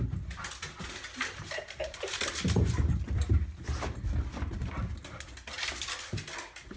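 Footsteps thumping down carpeted stairs as a person hurries after a yellow Labrador, with the dog's own noises mixed in; the loudest thumps come about halfway through.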